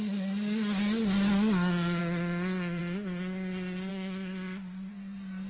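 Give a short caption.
KTM motocross bike's single-cylinder engine revving hard under throttle, its pitch repeatedly climbing and dropping back as it is ridden.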